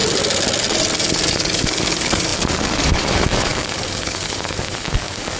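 Film projector running: a steady mechanical whir and hiss with scattered crackles and pops. The loudest pop comes about two and a half seconds in, and the sound eases off a little after that.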